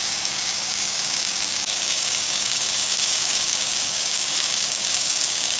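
Whole koi fish sizzling in mustard oil on a hot cast iron grill pan: a steady hiss with fine crackles.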